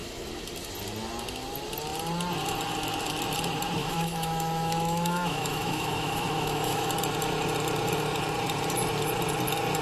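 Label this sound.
stepper motor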